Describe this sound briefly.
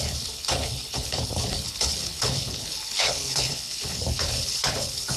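Ham and egg frying in oil in a metal wok: a steady sizzle with a spatula repeatedly scraping and clinking against the pan.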